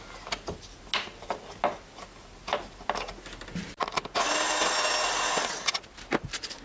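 Hand tools clicking and knocking against engine-bay parts in a string of separate sharp taps. About halfway through, a steady rasping noise runs for about a second and a half.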